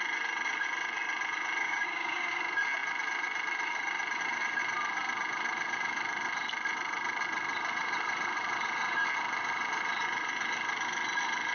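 Steady running noise of a car driving on a winding road, engine and road noise heard as an even hiss with a constant whine, without change.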